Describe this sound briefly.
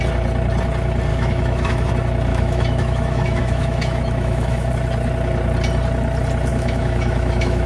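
John Deere 3025E compact tractor's three-cylinder diesel engine running steadily while it pulls a spring-tine cultivator through dry soil.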